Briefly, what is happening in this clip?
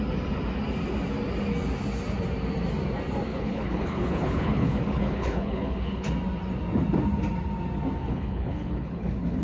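Keisei 3100-series electric train running, heard from the cab: a steady running rumble with scattered sharp clicks from the wheels over rail joints.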